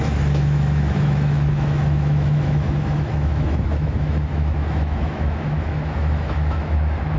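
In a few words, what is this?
diesel train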